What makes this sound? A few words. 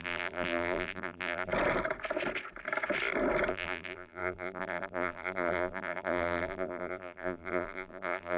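dirt bike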